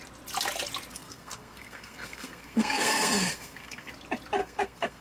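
A thin stream of water from a handheld sprayer hose trickling into cupped hands and splashing at a sink as a face is rinsed, with a louder splash about two and a half seconds in. Near the end, short rhythmic bursts of laughter.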